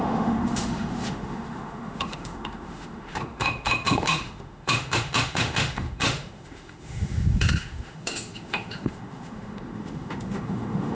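Rusty brake pad being worked in the caliper bracket of a Nissan Leaf front brake: a few knocks, then a quick run of sharp metallic clinks about midway, followed by a short rustle and one last click.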